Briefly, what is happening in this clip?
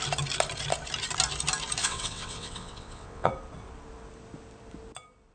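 A wire balloon whisk stirring liquid batter in a glass mixing bowl.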